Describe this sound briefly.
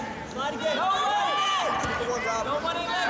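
Several people shouting at once, their voices overlapping, over general crowd noise.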